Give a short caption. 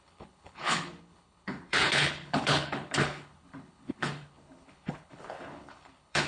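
Steel plasma-table slats clanking and scraping as they are set back into the slotted supports of a Langmuir Systems Crossfire Pro table, turned so the ruined edge is down. The knocks are irregular.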